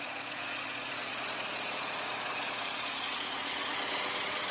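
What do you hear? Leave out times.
Antonov An-2's nine-cylinder radial engine and propeller running at high power for take-off.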